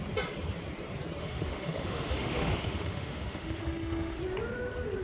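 Wind buffeting the microphone and road noise from a bicycle riding along a paved road, with a sharp click about half a second in and a faint wavering tone in the second half.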